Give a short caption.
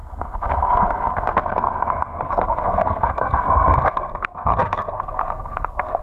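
Muffled rushing and gurgling of stream water heard through a submerged camera, with scattered clicks and knocks.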